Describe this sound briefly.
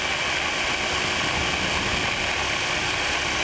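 Radio-control helicopter's motor and gear drive running at a steady speed, a dense mechanical whir with a constant high whine in it.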